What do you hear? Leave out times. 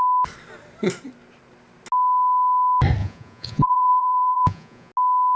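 Censor bleep.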